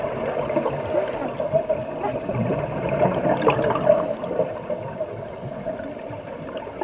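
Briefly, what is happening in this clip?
Muffled underwater sound picked up through a camera's waterproof housing: steady water noise with gurgling from scuba divers' regulators, and a few brief hissing bursts of exhaled bubbles.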